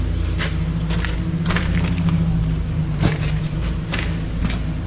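Footsteps on a concrete shop floor, about seven irregular steps, over a steady low hum.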